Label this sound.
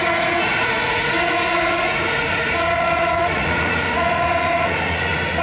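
fire engine siren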